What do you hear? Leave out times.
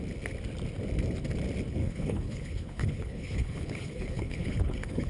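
Wind buffeting a chest-mounted action camera's microphone as a bicycle rolls over a bumpy dirt trail, with the tyres' rumble and small knocks and rattles from the bike.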